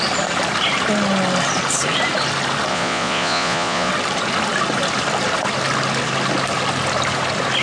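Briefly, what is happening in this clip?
Shallow, rocky creek trickling steadily over stones.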